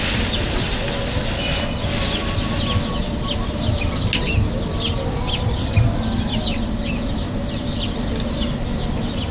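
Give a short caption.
Straw fire crackling in the firebox of a mud-and-straw village bread oven.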